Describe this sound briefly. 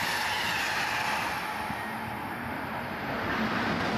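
Amtrak Northeast Regional train, a Siemens ACS-64 electric locomotive hauling stainless-steel coaches, passing the platform at speed.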